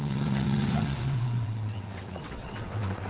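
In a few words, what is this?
car engine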